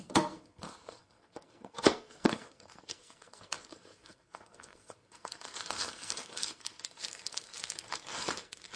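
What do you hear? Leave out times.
Packaging being handled: plastic bags crinkling and cardboard rustling and sliding.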